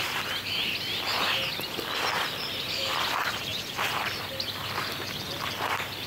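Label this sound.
footsteps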